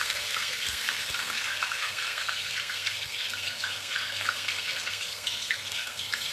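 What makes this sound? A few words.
water tap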